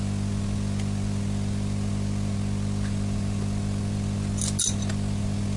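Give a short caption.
A steady low hum.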